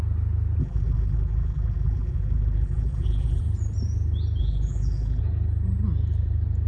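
Narrowboat diesel engine running steadily at cruising pace, a loud low throb. A few small birds chirp briefly over it in the middle.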